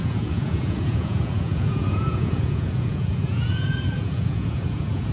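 Steady low rumbling noise, like wind on the microphone or distant traffic, with a few brief high chirps near the middle.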